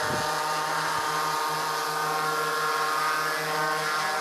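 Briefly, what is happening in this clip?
A hexacopter's six brushless U7 motors and 18-inch propellers running steadily in a hover, a multi-rotor buzz of several steady pitches.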